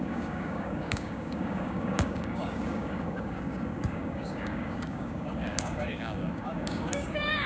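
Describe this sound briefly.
Volleyball being played on sand: a few sharp slaps of the ball being struck.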